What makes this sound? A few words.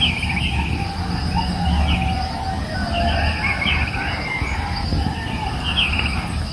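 animal chorus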